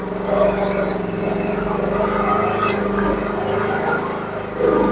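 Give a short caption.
Mini excavator engine running steadily as the machine works, heard from a distance.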